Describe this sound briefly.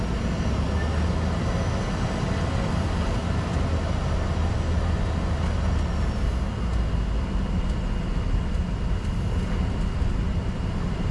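Cabin noise of an Embraer ERJ-145 regional jet, heard inside the cabin: a steady low rumble from its two rear-mounted Rolls-Royce AE 3007 turbofans and the airframe, with a faint steady high tone.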